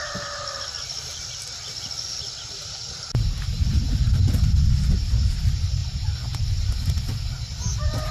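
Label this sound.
rooster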